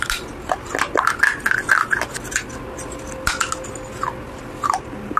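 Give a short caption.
A person biting and chewing a crunchy food up close, with many short crisp crunches one after another.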